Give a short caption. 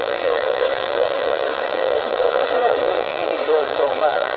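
A man's voice, faint and muffled, heard through a thin, low-quality audio line under a steady hiss; the words can't be made out.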